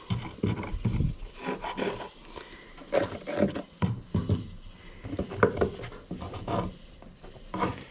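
A squeeze bottle of glue being squirted into notches cut in wood, in many irregular short squirts mixed with handling noises.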